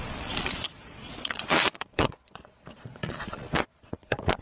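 Handling noise as a Canon PowerShot S95 point-and-shoot is taken off one mount and fitted onto a Joby Gorilla Pod video head: a string of sharp knocks and clicks from the camera and plastic mount parts. A low hum stops about a second in.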